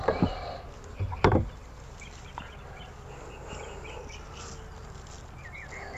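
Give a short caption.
Wooden hive frame and adapter board knocking and clicking in short irregular clusters as the frame is handled and fitted into the adapter. Birds chirp in the background.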